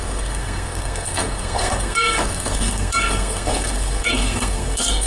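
Steel spoon stirring spiral pasta in a steel pot, scraping and clinking against the pot four times with a short metallic ring, about once a second from about one and a half seconds in.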